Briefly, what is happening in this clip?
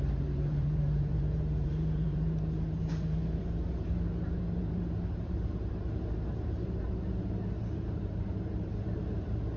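Scania K230UB city bus's nine-litre five-cylinder diesel engine running under way.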